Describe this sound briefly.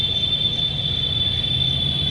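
A steady low engine hum.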